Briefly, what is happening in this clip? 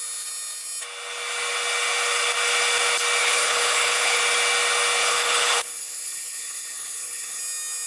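AC TIG welding arc on aluminum from a PrimeWeld TIG 325X: a loud, steady buzz with hiss. It starts a moment in, and its tone shifts abruptly a few times.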